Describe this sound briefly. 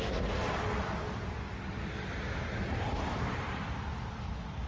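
A car passing by.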